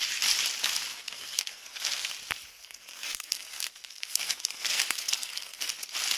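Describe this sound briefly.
Dense crackling and rustling with many small sharp snaps, like dry material being crushed or handled.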